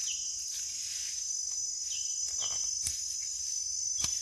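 Steady high-pitched insect drone, with two short clicks about three and four seconds in.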